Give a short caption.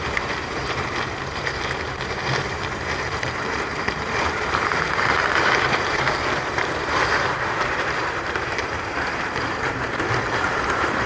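OO gauge model train of Pullman coaches running along the track: a steady rolling rumble of small wheels on the rails with occasional light clicks.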